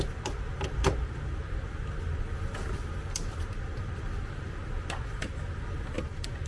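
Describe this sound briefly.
Scattered clicks and rattles of cables and plastic plugs being handled and pushed into connectors on a plastic housing, over a steady low hum.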